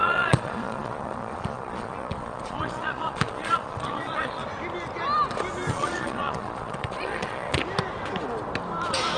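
A football being kicked, sharp thuds a few times several seconds apart, amid distant shouts of players and coaches. The shouting grows louder near the end.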